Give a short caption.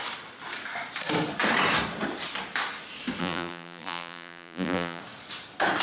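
Kitchen drawers and cabinets being opened and shut, with cups and containers handled: a scattered series of short knocks, clicks and scrapes.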